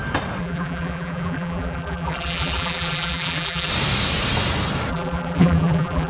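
A loud hiss of compressed air from a train's pneumatic system, starting abruptly about a third of the way in, lasting about two and a half seconds and cutting off sharply, over the train's steady low rumble. A dull thump follows near the end.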